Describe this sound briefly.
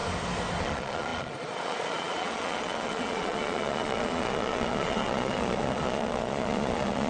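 Class 66 diesel locomotive and its container wagons passing on the rails: a steady low diesel hum and rolling rumble.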